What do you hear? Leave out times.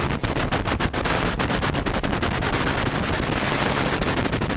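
Wind buffeting and rotor noise picked up by a flying camera drone's microphone.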